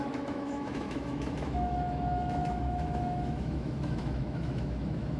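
A passenger train rolling past and onto a steel girder bridge: a steady low rumble with wheels clattering over the rail joints. A single steady high tone is held for about two seconds, starting about one and a half seconds in.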